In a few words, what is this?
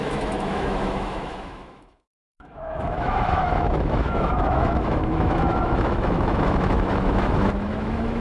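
car engine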